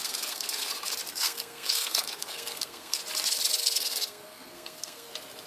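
Hand rubbing and scratching across newspaper, a dense crinkly rustle that stops about four seconds in, followed by a few faint scratches.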